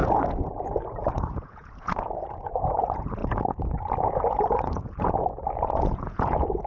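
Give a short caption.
Muffled gurgling and sloshing of water, broken by irregular knocks.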